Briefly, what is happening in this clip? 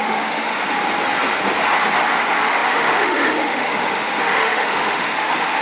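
Steady running noise inside a Keio 7000 series electric commuter car under way.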